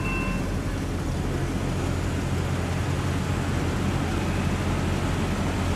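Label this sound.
crossing bell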